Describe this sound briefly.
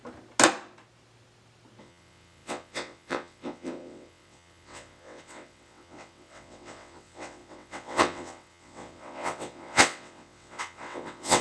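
Plastic toy ponies and a toy van being set down and pushed about on a wooden dresser top: scattered, irregular clicks and taps, with a few sharper knocks.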